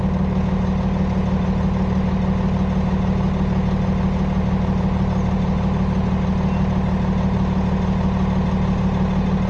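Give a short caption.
An engine idling steadily: a constant low drone that doesn't change in pitch or level.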